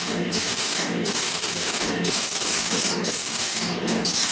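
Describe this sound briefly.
Electric arc welding on a steel hatchet head.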